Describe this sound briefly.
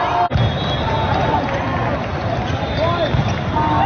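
Indoor volleyball rallies: the ball being served, set and spiked with repeated sharp hits, amid players shouting calls and spectators' voices.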